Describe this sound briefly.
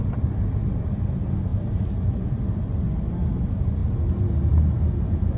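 Steady low rumble of a car driving, heard from inside the car.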